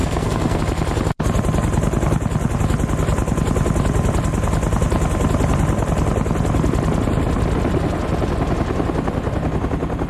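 Sound-designed Huey (Bell UH-1) helicopter flying away, built from looped Huey rotor recordings: a loud, steady, fast rotor beat with a split-second dropout about a second in. Toward the end it eases off and loses some of its highs as the automated low-pass filter and growing reverb carry it into the distance.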